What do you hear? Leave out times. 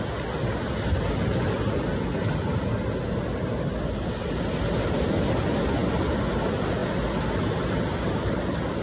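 Waterfall pouring into a pool.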